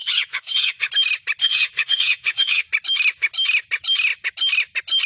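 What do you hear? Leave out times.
Grey francolin calling: one loud shrill note.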